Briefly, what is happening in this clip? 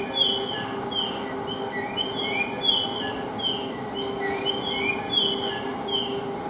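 Short birdlike chirps, repeated mostly in pairs of a falling and a rising note, over a steady hum from an electric train standing at the platform.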